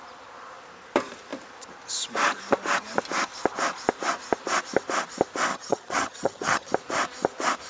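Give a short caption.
Honeybees buzzing around an open hive.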